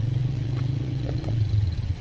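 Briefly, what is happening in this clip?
A small engine running steadily close by.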